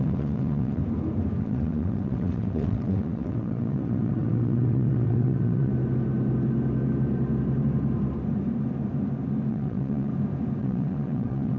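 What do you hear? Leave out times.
MCI D4500CL coach with a Cummins ISM diesel engine running at highway speed, heard from inside the cabin over steady road and tyre noise.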